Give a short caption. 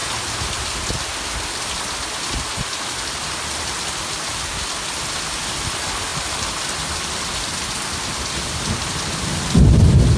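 Heavy rain pouring down with a steady hiss.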